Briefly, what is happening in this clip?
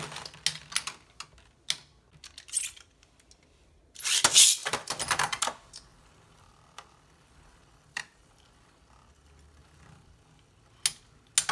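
Beyblade spinning tops clashing in a plastic stadium: bursts of sharp clicking and rattling as the tops collide with each other and the stadium walls, with quieter stretches between.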